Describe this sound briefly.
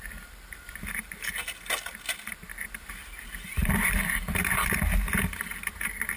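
Electric Traxxas RC truck driving on a concrete skate bowl.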